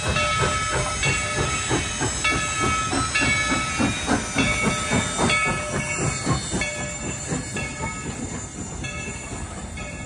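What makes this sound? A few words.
steam locomotive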